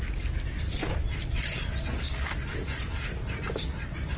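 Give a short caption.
Metal hand tools clicking and clinking in a plastic toolbox as a socket wrench is picked out, a scattering of short, sharp clicks over a steady low rumble.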